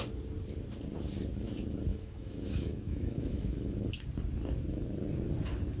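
Brown tabby cat purring steadily while being stroked, close to the microphone, with a few faint rustles of fur and bedding.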